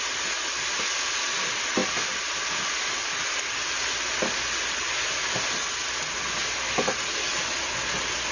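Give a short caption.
A butter-and-flour roux sizzling steadily in a hot nonstick frying pan as chicken stock is added a little at a time and stirred in with a wooden spoon. A few faint taps of the spoon on the pan are heard.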